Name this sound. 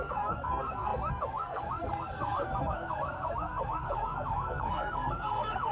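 siren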